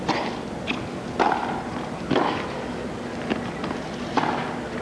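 Tennis rally: a ball struck back and forth by rackets and bouncing on a hard court, heard as sharp separate pops about every half second to a second over a steady crowd and stadium bed.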